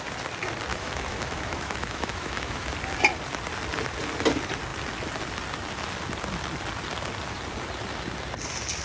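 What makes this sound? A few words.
rain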